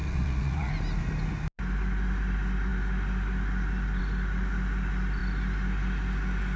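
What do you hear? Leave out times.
A crane's engine running steadily under load as it lifts a lighting truss, a loud low drone.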